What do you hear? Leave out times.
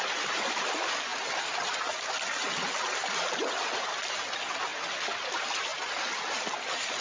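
Water trickling and babbling steadily, with many small splashes and drips, gently swelling and easing.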